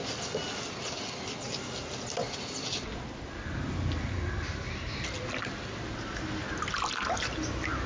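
Mint leaves dropped into a plastic bowl of water, with a cluster of splashes near the end. Earlier there are faint scattered clicks and one sharp click about two seconds in.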